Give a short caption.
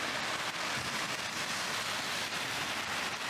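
Heavy downpour: dense, steady rain hiss.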